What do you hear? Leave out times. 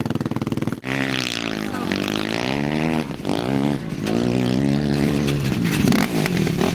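Small off-road engines (dirt bike and quad) running and revving.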